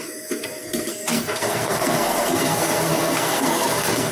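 HP LaserJet Pro M132 scanner carriage travelling along its toothed rack, its drive motor and gears running with a crackling buzz that greasing the rail and the pressure cam has not cured. A sharp click about a second in and another near the end.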